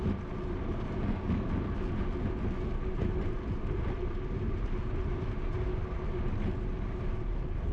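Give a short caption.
Steady ride noise from a moving bicycle: wind rumbling on the bike-mounted camera's microphone, with tyre and road noise and a steady hum underneath.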